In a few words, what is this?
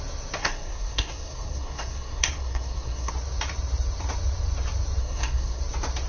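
keyboard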